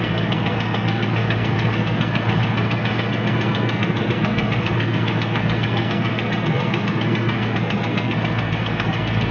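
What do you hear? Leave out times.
Backhoe loader's diesel engine running steadily while the backhoe arm digs, heard from inside the cab.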